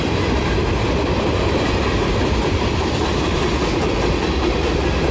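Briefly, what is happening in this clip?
Freight train cars rolling past, their steel wheels rumbling steadily on the rails.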